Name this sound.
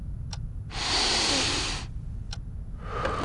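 clock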